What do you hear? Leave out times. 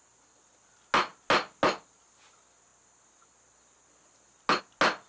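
Turned wooden mallet striking the handle of a carving gouge, driving it into yellow cedar to make vertical cuts.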